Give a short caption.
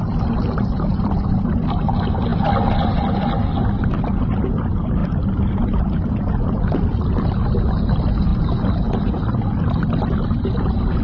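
Underwater ambience: a steady low rumble.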